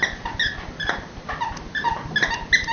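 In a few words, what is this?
squeaky toy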